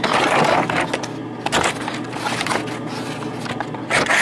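Rustling and scraping handling noise on the camera's microphone as the camera is moved and set in place, in several short bursts.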